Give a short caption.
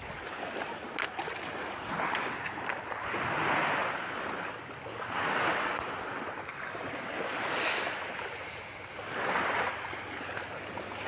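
Waves washing on a shore.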